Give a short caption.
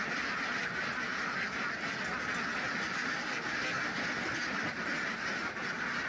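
A flock of white Pekin ducks quacking in a dense, continuous chorus while they feed together.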